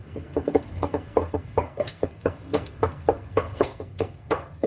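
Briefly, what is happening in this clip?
Two metal spatula blades chopping kokoreç on a steel griddle.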